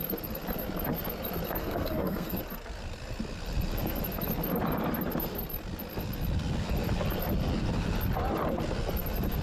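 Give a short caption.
A mountain bike riding a rough dirt trail: tyres rumbling over the ground, with constant clicking and rattling from the chain and frame.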